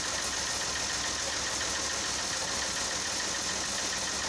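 Massey Ferguson 260 tractor's diesel engine running steadily while it pulls a trolley loaded with sand.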